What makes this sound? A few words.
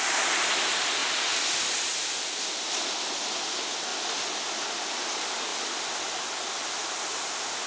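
ocean surf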